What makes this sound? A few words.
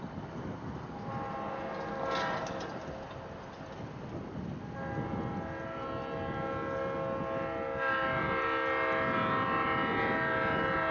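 train horn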